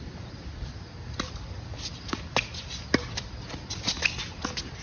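Tennis rally on a hard court: a string of sharp racket-on-ball hits and ball bounces, the loudest about three seconds in, over a low steady background rumble.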